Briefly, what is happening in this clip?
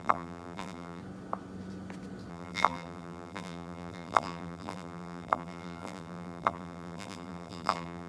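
End of a paintbrush handle tapping as it is dipped into a plastic paint palette and dabbed onto the page to make dots.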